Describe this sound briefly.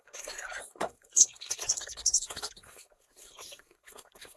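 Puppies squealing and whining, pitched up into quick bird-like chirps by fast playback.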